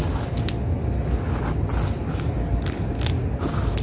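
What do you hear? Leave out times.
Handling noise: scattered sharp clicks and crackles, as of plastic packaging and a phone being handled, over a steady low rumble.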